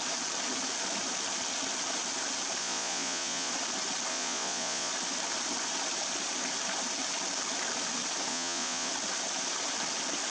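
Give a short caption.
Small waterfall pouring off a rock ledge, its water splashing steadily onto wet ground and a shallow pool in a constant bright hiss.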